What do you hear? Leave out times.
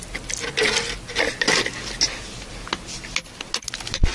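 A metal hand tool tapping, scraping and prying at wet, gravelly rock.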